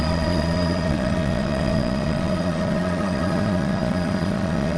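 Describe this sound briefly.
Helicopter's turbine engine and rotor running steadily, heard from inside the cabin: a constant low hum with a high whine above it.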